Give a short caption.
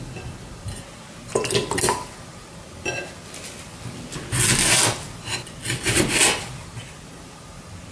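Kitchen prep sounds: a ceramic plate set down on a wooden table and cut potato wedges handled in a glass bowl, giving about six separate short clatters and clinks.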